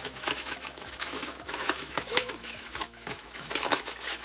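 A cardboard box being handled and opened, its paper packing rustling and crinkling, with many small taps and knocks.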